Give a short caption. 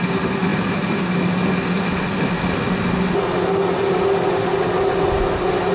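Shay geared steam locomotive standing with steam hissing steadily and a steady hum underneath.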